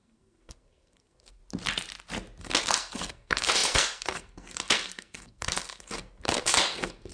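Thick pink slime squeezed and kneaded by hand against a tabletop. From about one and a half seconds in, each squeeze gives a loud squelch and pop as air trapped in the slime is pressed out, about two a second.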